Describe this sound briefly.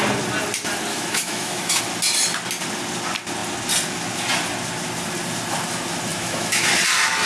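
Commercial kitchen at work: scattered clanks and clatter of metal pots and utensils over a background of food frying.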